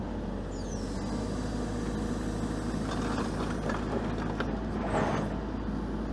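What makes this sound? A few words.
excavator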